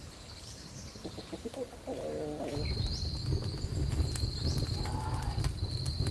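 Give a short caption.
Outdoor garden ambience: small birds chirping and trilling in quick rapid series over a steady high-pitched insect drone.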